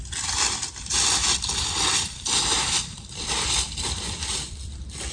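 Footsteps crunching through dry fallen leaves and grass, a steady series of steps that fade as the walker moves away.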